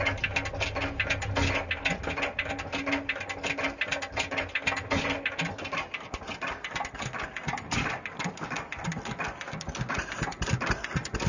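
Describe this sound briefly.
12 hp Hercules stationary engine running, a fast, even mechanical clatter of rapid clicks.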